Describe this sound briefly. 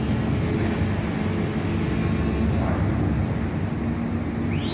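Diesel engine of heavy construction machinery running steadily with a low drone.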